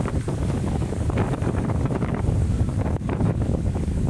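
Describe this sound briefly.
Wind buffeting a phone microphone held at a moving car's window.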